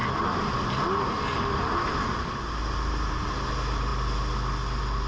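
Jet ski engine running at speed with water rushing past the hull, a steady noise whose low rumble grows stronger about halfway through.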